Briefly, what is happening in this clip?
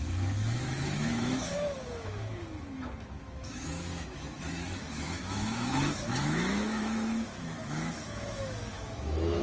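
Truck engine revving up and dropping back several times as it works through a manoeuvre.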